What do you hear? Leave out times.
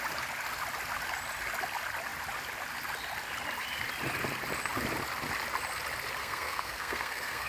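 Shallow forest stream running steadily, a continuous rushing and trickling of water.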